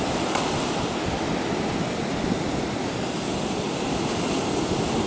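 Pacific surf breaking and washing up the beach in a steady wash of noise, with wind on the microphone. A single sharp click about half a second in.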